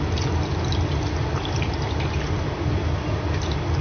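Salted water poured from a bowl into a clay tagine of meat, onions and tomatoes, trickling steadily onto the food.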